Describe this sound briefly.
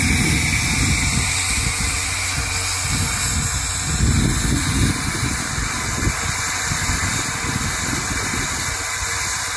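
Narrow-gauge steam locomotive standing with steam hissing steadily.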